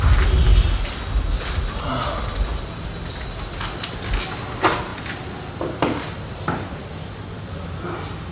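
A steady, high-pitched chorus of insects, with a few soft knocks in the second half.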